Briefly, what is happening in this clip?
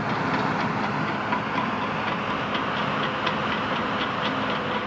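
Heavy-equipment diesel engine running steadily, with a fast, even clatter over a constant low hum.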